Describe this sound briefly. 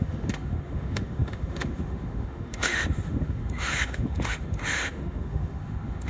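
Wrench and Allen key working a nut off a frame bolt: a few faint clicks.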